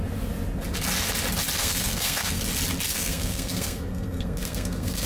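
Two gusts of wind buffeting the microphone, one about half a second in and another near the end, over a steady low hum.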